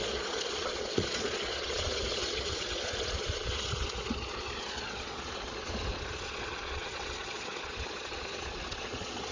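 A fresh batch of hand-cut potato fries frying in hot oil in a kazan: a steady sizzle with small crackles.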